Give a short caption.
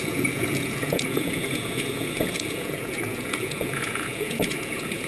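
Underwater sound of a scuba diver's breathing through the regulator.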